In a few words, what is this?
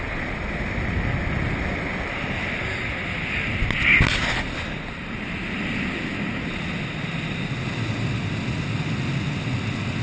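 wind noise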